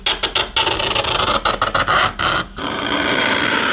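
Razor blade scraping lines into the metal back panel of a Vivo X20 Plus phone: a quick run of short scratchy strokes, then one longer, steady scrape near the end.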